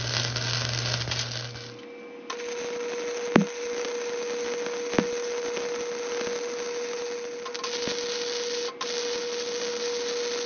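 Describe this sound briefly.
Flux-core MIG welding arc sizzling on steel as weld beads are laid.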